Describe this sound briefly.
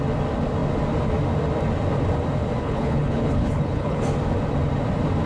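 GO Transit bilevel commuter train running, heard from inside the coach: a steady rumble and hum from the wheels and train.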